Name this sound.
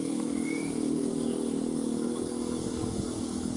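engine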